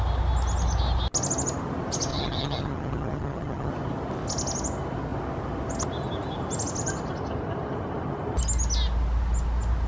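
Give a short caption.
Black-capped chickadees calling again and again: short, high, falling notes, some with a buzzy tail, over a steady low background rumble.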